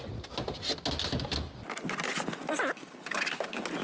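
Irregular clicks, knocks and light rattles of parts and hand tools being handled during hands-on assembly work. The background hum cuts off abruptly about two seconds in.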